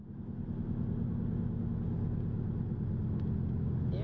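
Steady road and engine rumble heard from inside a moving car at highway speed. It fades in over the first second.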